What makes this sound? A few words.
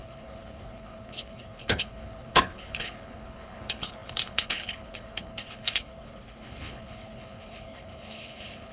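kitchen utensil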